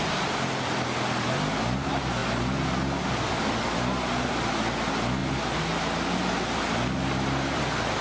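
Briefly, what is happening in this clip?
Off-road 4x4 competition truck's engine revving up and down as it drives through a boulder-strewn river, over the steady rush of fast-flowing water.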